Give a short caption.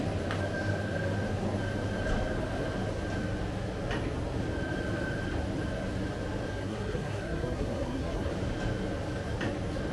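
Bakery dough machinery running: a steady mechanical drone with a faint high tone that comes and goes and a few sharp clicks.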